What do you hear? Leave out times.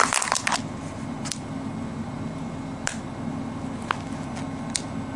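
Plastic packaging of a Nanoblock kit crinkling as it is handled.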